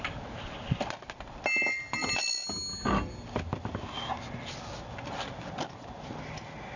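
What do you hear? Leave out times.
Steel car wheel being pulled off its hub, with knocks, clicks and scraping of metal parts and rubber tyre on concrete.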